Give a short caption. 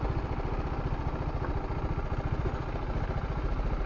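Motorcycle engine running steadily while the bike is ridden, with constant wind and road noise on the helmet-mounted microphone.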